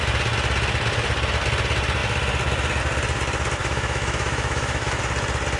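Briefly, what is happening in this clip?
Predator gasoline engine on a Harbor Freight portable sawmill running steadily at idle.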